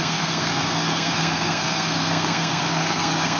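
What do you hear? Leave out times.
John Deere W550 combine harvester running under load while combining barley.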